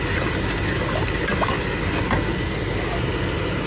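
A metal spoon stirring thick pepper sauce in a pot, with a few light clinks of the spoon against the pot, the sharpest about one and a half seconds in, over a steady low background hum.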